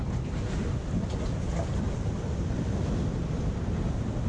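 Waves washing and splashing against the rocks of a boulder jetty, with steady wind rumble on the microphone.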